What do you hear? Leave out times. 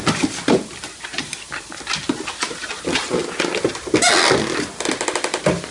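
Two whippets' claws and paws clicking and scrabbling on a bare wooden floor during a tug game with a plush toy.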